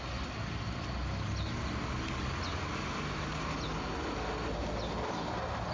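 Steady low rumble of city street ambience, with a few short high chirps scattered through it.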